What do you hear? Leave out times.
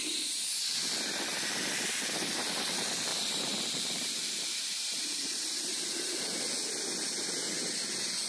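Steady rushing hiss of a zip-line ride: the trolley's pulleys running along the steel cable, with wind rushing over the phone's microphone.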